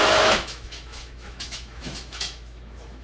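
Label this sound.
blender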